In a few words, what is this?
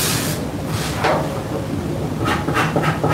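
pen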